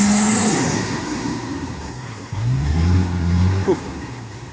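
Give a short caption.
Nissan Patrol GR Y60 4x4 engine revving hard under load in a deep mud rut.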